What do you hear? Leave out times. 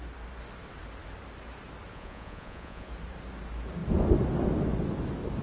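Steady rain.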